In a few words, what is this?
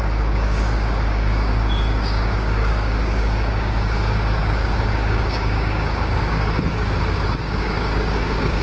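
vehicle engine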